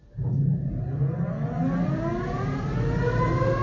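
Meepo City Rider 3 electric skateboard's dual motors spinning up on a roller dyno: a whine that starts about a third of a second in and rises slowly and steadily in pitch, over a steady low rumble.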